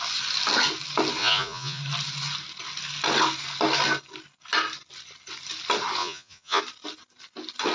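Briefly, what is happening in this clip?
Steel spatula stirring and scraping potato curry around a kadai, with the oil sizzling underneath.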